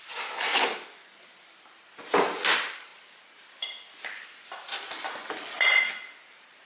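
Packaging being handled: cardboard boxes sliding and scraping against a shopping tote bag as they are lifted and shifted, in two rustling swells, then a few light clicks and one sharper knock that rings briefly about five and a half seconds in.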